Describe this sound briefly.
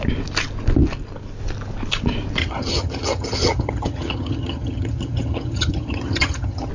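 Close-miked mukbang eating: two people biting and chewing pork leg meat and rice by hand, with wet mouth smacks, occasional crunches and scattered sharp clicks.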